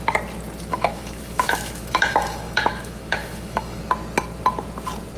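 A run of irregular light clinks and knocks as cooked spinach is scraped out of a glass bowl into a stainless steel frying pan, the glass and metal ringing briefly with each contact. They come thickest two to three seconds in.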